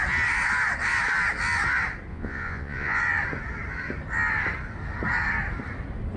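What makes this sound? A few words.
bird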